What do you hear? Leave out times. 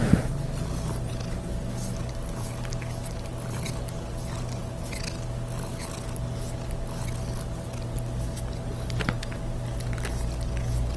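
Domestic cat purring steadily while being stroked, with small clicks and rustles of the hand on its fur and collar throughout.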